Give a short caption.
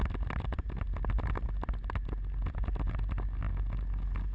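Quad bike (ATV) engine running close up while riding a rough dirt trail, its note swelling and easing several times with the throttle.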